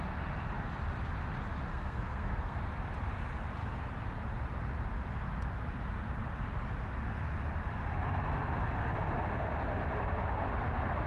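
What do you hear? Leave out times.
Bombardier Dash 8 Q400 turboprop taxiing, its twin Pratt & Whitney PW150A engines and propellers running at taxi power with a steady rumble.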